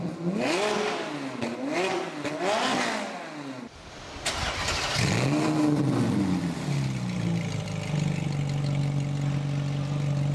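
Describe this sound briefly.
Ferrari 458 Italia's 4.5-litre V8 through an Fi Exhaust valvetronic system with catless downpipe, valves closed. It flares just after starting and settles to a steady idle.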